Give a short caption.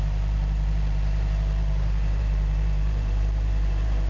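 A steady, loud low hum, unchanging throughout, made of a deep drone with evenly spaced overtones.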